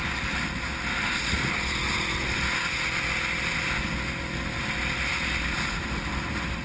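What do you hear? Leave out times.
Motorcycle cruising on a wet highway in heavy rain: a steady rush of wind and road spray on the bike-mounted camera's microphone over a low engine drone.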